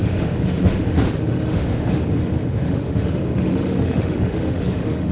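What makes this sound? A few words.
cable car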